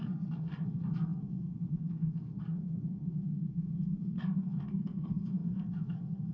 wind on a wire fence, Nodar Portugal
Castro Daire, Portugal